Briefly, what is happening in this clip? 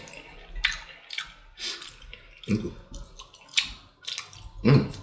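Close-up wet mouth sounds of eating jerk chicken and rice: chewing and sharp lip smacks, with a fork picking in the bowl. A few short low hums break in.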